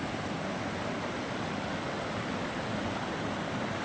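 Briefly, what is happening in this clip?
Water of the Selkefall, a small waterfall, rushing over rock steps and rapids.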